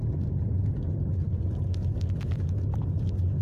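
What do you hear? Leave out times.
Steady low rumble of a car in motion heard from inside the cabin: engine and tyre noise holding an even level throughout.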